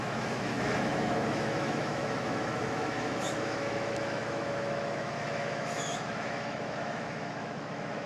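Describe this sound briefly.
GO Transit bilevel coaches and an MP40PH-3C diesel-electric locomotive rolling past slowly as the train pulls out, with a steady squeal of the wheels on the rails.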